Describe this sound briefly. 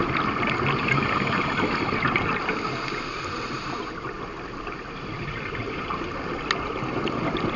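Scuba diver's regulator exhaust bubbles, recorded underwater through a GoPro housing.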